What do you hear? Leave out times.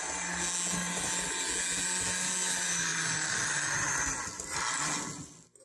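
HO-scale Walthers Mainline Conrail Dash 8 model locomotive running on DC power: its small electric motor and gearing whine steadily with a low hum as the wheels roll along the rails.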